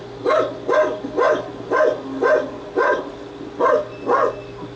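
A dog barking repeatedly, eight barks at about two a second, with a slightly longer pause before the last two.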